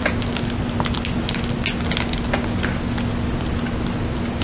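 Small scattered clicks and light rustling of fingers picking at plastic toy packaging to free a small accessory, over a steady low hum.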